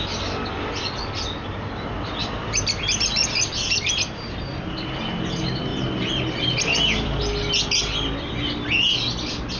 Sec., Bade Rd., Songshan Dist. - Bird Shop
Bird Shop, Traffic Sound
Zoom H2n MS + XY
23 September 2014, 12:50